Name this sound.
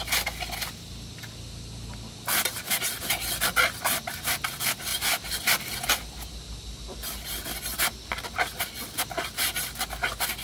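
scraping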